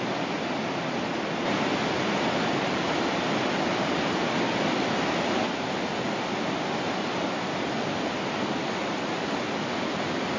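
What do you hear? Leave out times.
Pacific surf breaking on a beach: a steady rush of waves.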